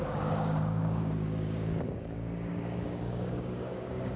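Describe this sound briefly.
Road traffic close by.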